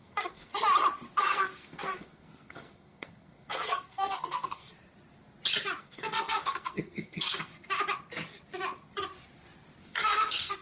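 A toddler laughing in several bouts with short pauses between.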